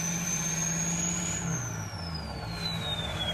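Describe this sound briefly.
2005 LLY Duramax 6.6-litre V8 turbodiesel through a 5-inch straight-pipe exhaust, revved while standing.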